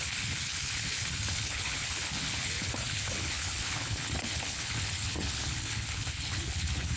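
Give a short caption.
Eggs sizzling in a frying pan over a wood fire, with occasional sharp pops.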